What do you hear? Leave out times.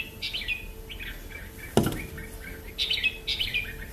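Red-whiskered bulbul chirping in runs of quick high calls.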